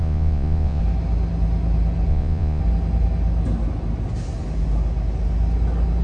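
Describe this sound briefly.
Semi truck's diesel engine running at low speed as the truck manoeuvres to park, a steady low drone.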